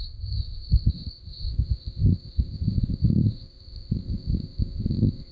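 Wind buffeting the microphone in irregular gusts, with a steady high chorus of crickets trilling underneath.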